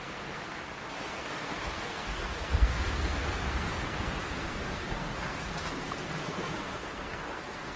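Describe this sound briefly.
Ocean surf washing, a steady rushing noise that swells and eases.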